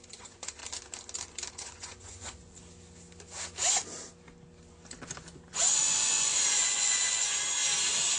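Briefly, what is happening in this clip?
Small electric drill-driver run in three bursts.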